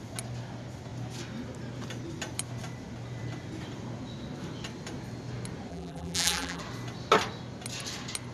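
Wet clothes being pulled out of a front-loading laundromat washer: scattered clicks and knocks against the metal drum, a rustle about six seconds in and a sharper knock just after. Underneath, the laundromat's machines keep up a steady low hum.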